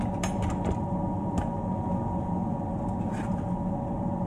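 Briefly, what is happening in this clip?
A metal spoon clinking and scraping against a frying pan as sliced peppers and dried fish are stirred, with scattered sharp clicks over a steady background hum.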